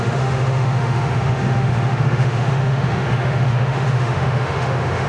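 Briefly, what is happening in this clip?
MARC commuter train moving away.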